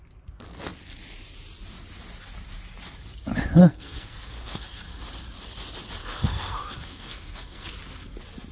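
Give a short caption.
A thin plastic bag crinkling and rustling as cat food is unwrapped and tipped out onto concrete.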